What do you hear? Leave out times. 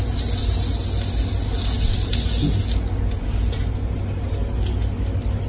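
Dhal puri cooking on a hot tawa.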